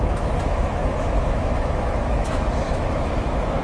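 Steady rumble of an Amtrak passenger train running along the track, heard from inside the coach, with a few faint light ticks.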